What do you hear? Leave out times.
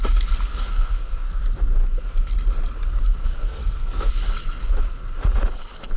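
Wind buffeting a board-mounted camera's microphone just above the water, with sea water sloshing and splashing against a paddleboard a few times.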